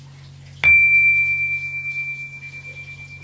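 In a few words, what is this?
tubular gong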